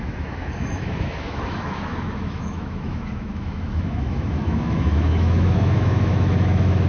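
Bus in motion: steady low engine and road rumble. A deeper engine drone swells up about five seconds in and holds for about two seconds before easing.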